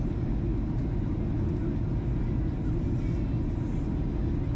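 Steady low rumble of an airliner in flight, engines and airflow heard inside the passenger cabin.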